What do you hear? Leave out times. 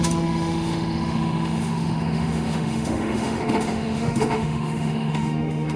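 A John Deere compact tractor's diesel engine running steadily while it pulls a box blade over the fill dirt of a foundation pad.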